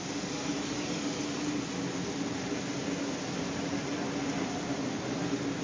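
Steady rushing noise with a constant low hum from a wok stove while chillies stir-fry in oil.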